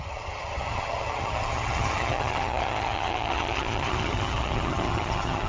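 Network Rail New Measurement Train, a yellow HST, approaching and passing close by. The leading Class 43 diesel power car's engine grows to its loudest about two and a half seconds in, then the coaches run past with steady wheel and rail noise.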